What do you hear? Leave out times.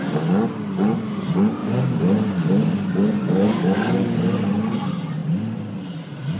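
Drift cars' engines revving hard as they slide sideways in a group.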